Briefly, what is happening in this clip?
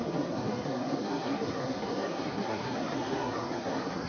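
Electric freight locomotive and covered hopper wagons passing close by, with the steady rumble and rattle of wheels on the rails.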